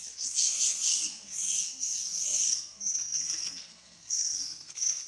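A series of loud, high-pitched animal calls, about seven or eight in all. The first few are harsh squeals, and the later ones are thin whistling calls that drop in pitch at their ends.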